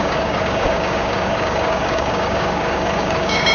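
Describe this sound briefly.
Heavy-equipment diesel engines running steadily.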